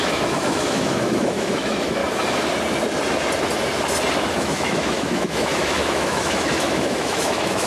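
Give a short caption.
Covered hopper cars of a freight train rolling past at speed. The wheels give a steady, irregular clickety-clack over the rail joints, over continuous wheel-on-rail rumble.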